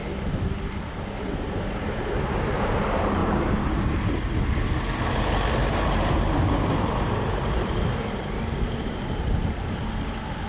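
Wind rushing over a bike-mounted GoPro 7 microphone while cycling, with a steady low rumble of tyre and road noise; it swells briefly around the middle.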